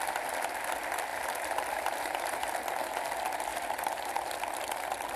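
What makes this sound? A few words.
audience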